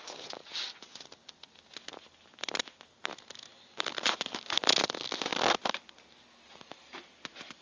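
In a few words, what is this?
handling noise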